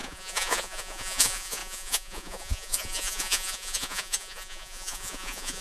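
Footsteps and rustling through undergrowth, with leaves and twigs brushing against the camera in irregular crackles over a low rumble of camera handling.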